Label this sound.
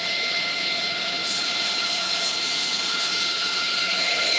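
table saw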